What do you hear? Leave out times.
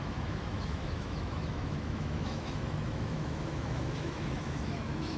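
Steady city street noise: a continuous traffic rumble with indistinct voices in the background.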